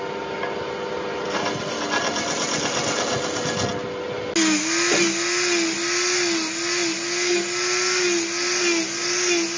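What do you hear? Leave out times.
A band saw runs and cuts through a curved piece of wood.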